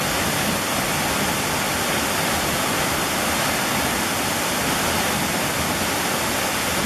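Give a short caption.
Tall waterfall in full flow pouring onto rocks and into its plunge pool: a loud, steady rush of falling water.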